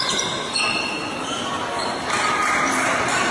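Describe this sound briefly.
A few sharp clicks of table tennis balls striking tables and bats.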